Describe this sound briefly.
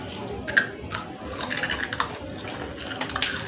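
Crisp keropok crackers being bitten and chewed close to the microphone.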